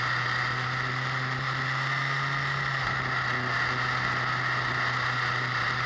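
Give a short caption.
Motorcycle engine running at steady speed.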